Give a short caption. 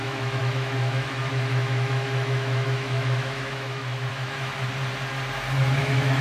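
350 cubic inch Chevrolet small-block V8 idling steadily, with five quick blips of the throttle.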